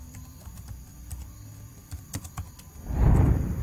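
Computer keyboard keys clicking as a username is typed, in scattered keystrokes over a faint low hum. About three seconds in comes a louder, short rush of low noise.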